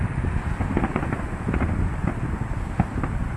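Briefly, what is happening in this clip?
Fireworks display going off in a continuous barrage of booms and crackles.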